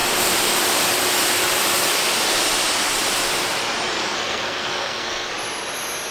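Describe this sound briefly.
Loud, steady hiss of steam from LMS Black Five steam locomotive 5428's safety valves blowing off at full boiler pressure.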